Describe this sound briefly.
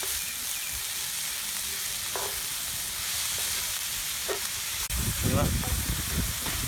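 Chopped onions sizzling in hot oil in a black iron kadai while a wooden spatula stirs them, with a steady hiss.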